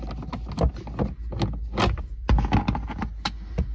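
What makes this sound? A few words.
screwdriver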